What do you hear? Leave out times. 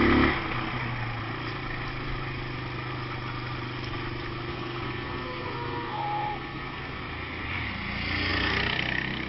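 Trail motorcycle engine running on a gravel track, revving up and falling back several times.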